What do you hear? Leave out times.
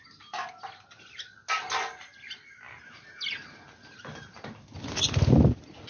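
Budgerigars in a cage chirping and warbling in short, scattered calls.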